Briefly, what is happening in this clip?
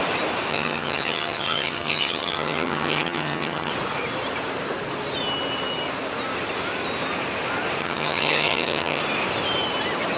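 Small sea waves breaking and washing over a pebble beach in a steady surf wash, with a few brief faint high calls in the background.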